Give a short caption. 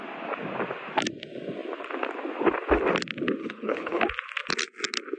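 Hurricane-force wind and driving rain over storm-surge water, a loud rushing noise that buffets the phone's microphone.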